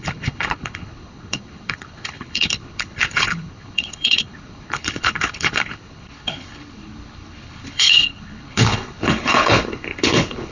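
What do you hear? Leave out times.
Metal spoon clinking and scraping against a glass mason jar as strawberries are spooned in and mashed.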